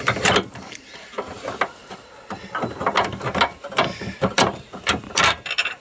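Irregular clicks and knocks of a 1993–97 Pontiac Firebird's pop-up headlight motor assembly, its plastic housing and linkage rattling as it is wobbled and worked loose from its mount by hand.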